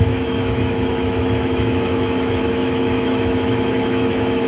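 Steady rushing noise with a constant low hum on the Soyuz TMA-10M's onboard cabin audio feed, during the third-stage engine burn.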